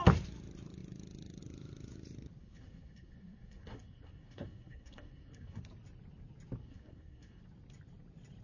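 A brief loud sound right at the start as a lure is cast, then a few scattered hollow knocks of footsteps on the planks of a wooden boat over a low steady background.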